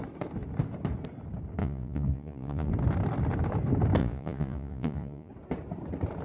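Fireworks display: a rapid barrage of sharp bangs and crackling shell bursts over a continuous low rumble, heaviest about three to four seconds in.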